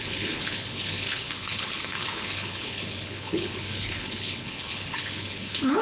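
People chewing bites of burger close to the microphone: faint crackly mouth noises with a few small clicks. Near the end a short hummed "mm".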